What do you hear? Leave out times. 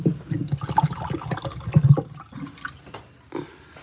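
A person drinking water close to the microphone.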